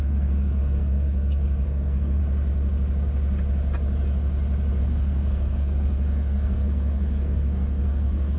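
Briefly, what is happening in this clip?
Helicopter heard from inside the cabin: a loud, steady low drone of the rotor and engine running, unchanging throughout.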